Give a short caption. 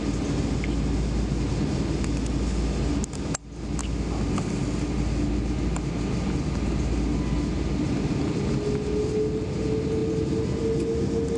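Boeing 777-200ER jet engines heard from inside the cabin, spooling up for takeoff.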